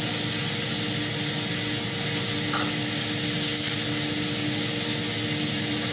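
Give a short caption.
Metal spatula scraping and clattering against a steel wok while food sizzles, over a steady hum.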